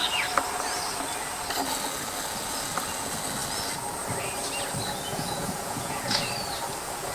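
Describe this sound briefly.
Forest ambience of scattered short bird chirps over a steady high insect drone.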